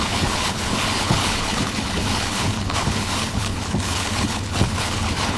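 Heavy rain hitting a moving vehicle's windshield and roof, heard from inside the cabin as a dense, loud hiss, over a steady low hum of the vehicle on the road.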